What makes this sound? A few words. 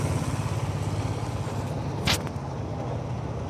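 motorcycle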